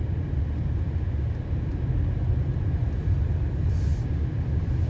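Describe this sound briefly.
Steady low road and tyre rumble inside the cabin of a Renault Zoe Z.E. 40 R90 electric car driving on a snow-covered road.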